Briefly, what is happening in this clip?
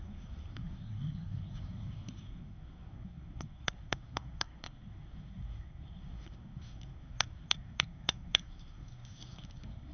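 Hands unwrapping lollipops and handling their wrappers and tattoo papers. The crinkling and crackling comes in several clusters of sharp clicks, over a low steady rumble.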